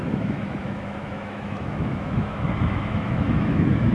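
Airbus A220-300's geared turbofan engines running at low taxi power as the jet rolls by: a low rumble with a steady hum, and a faint high whine coming in about halfway through.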